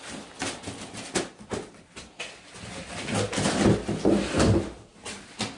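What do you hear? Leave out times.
Rustling and knocking of things being handled.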